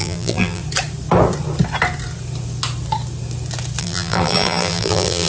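Clicks and clinks of a jar of minced garlic being opened and a spoon being dipped in, with one sharp click a little over a second in. About four and a half seconds in comes a louder burst of spoon clatter and sizzling as the minced garlic goes into the hot pan of frying chicken chunks.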